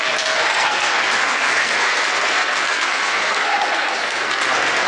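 An audience of high school students applauding, a dense steady clatter of many hands clapping that starts suddenly.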